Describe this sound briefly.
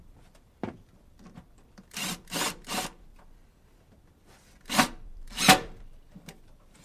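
Hand-work noises from parts and hose being handled.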